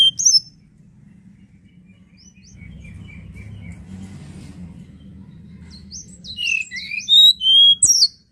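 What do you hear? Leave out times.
Male tledekan gunung (hill blue flycatcher) singing.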